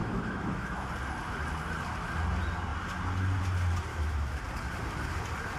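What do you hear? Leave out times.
An emergency vehicle siren wails, falling in pitch.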